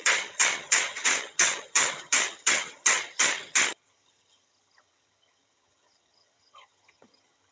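Hammer blows in a quick, even rhythm, about three strikes a second, stopping suddenly about four seconds in.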